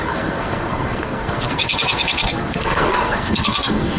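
A goat bleating twice: a high, quavering bleat lasting about half a second, then a shorter one near the end.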